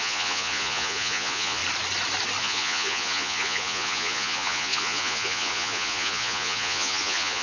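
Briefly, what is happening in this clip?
Steady rain, an even unbroken hiss, with faint low notes shifting underneath.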